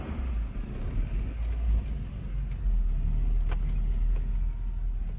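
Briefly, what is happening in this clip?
Maruti Gypsy heard from inside its cabin while driving slowly over sand.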